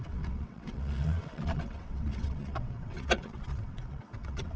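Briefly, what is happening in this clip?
Scattered small clicks and rattles of hand work on fasteners and plastic trim inside a pickup's front wheel well.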